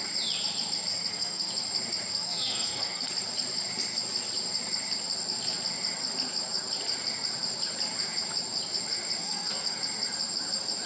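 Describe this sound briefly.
Steady, high, pulsing insect chorus.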